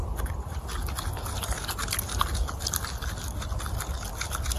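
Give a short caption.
A wooden stick stirring wet soil slurry in an enamel mug: gritty scraping with scattered sharp clicks as the stick knocks against the mug.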